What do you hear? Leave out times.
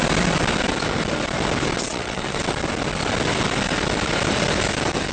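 Porsche Cayman at speed on a race track, heard from on board.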